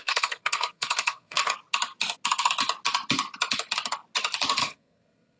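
Computer keyboard typing: a quick, steady run of keystrokes that stops about a second before the end.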